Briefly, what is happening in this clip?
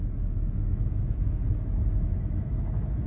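Car on the move: a steady, low road-and-engine rumble.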